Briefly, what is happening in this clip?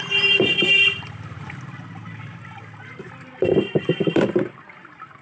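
Garlic and onion peel liquid trickling through a steel strainer into a plastic bucket.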